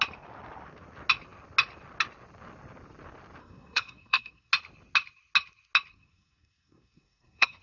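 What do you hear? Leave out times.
Hammer striking a tractor axle's steel wheel hub.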